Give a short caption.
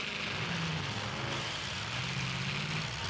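Engines of several demolition derby cars revving and running, their pitch rising and falling again and again as the cars accelerate and back off.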